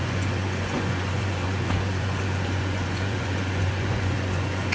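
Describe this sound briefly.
Eggs and chicken sizzling in oil in a nonstick wok, with a steady low hum underneath.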